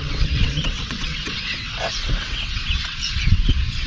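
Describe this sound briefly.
A flock of birds under a bridge chirping and calling over one another in a continuous racket.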